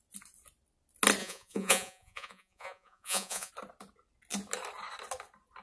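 Strong tape being pulled off its roll and wrapped around a thin plastic water bottle, in several short tearing pulls with crackles from the bottle, and a longer pull a little after the middle.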